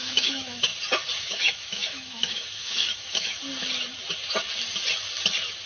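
Spatula stirring and scraping eggplant pieces and neem leaves as they fry in mustard oil in a metal kadai, working in the ginger-garlic paste. A steady sizzle runs under frequent, irregular scrapes and knocks against the pan.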